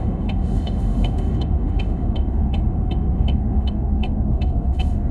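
Steady low road and drivetrain rumble inside the cab of a 2014 Chevrolet Silverado pickup while driving, a cab the occupants call quiet. A light, regular ticking runs over it about three times a second.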